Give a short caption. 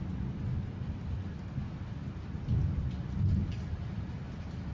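Long rolling thunder in heavy rain.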